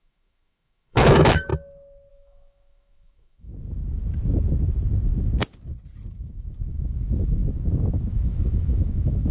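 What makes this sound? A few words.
shotgun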